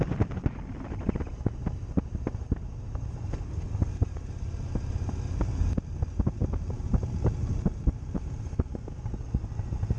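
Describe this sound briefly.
Motorcycle riding along the road: a steady low engine and road drone under heavy wind buffeting on the microphone.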